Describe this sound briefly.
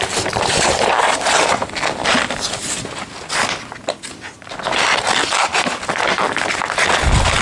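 Paper and plastic packaging crinkling and rustling as a cross stitch kit is opened and its large printed paper pattern sheets are pulled out and unfolded.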